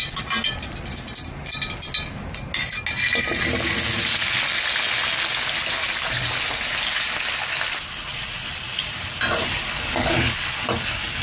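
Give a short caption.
Diced carrots and potatoes frying in hot oil in a metal wok.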